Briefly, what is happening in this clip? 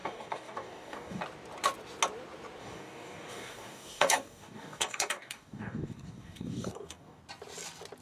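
Scattered clicks, taps and scrapes of hand tools on the plastic clips and connector of an exhaust NOx sensor's wiring harness, and a wrench on the sensor.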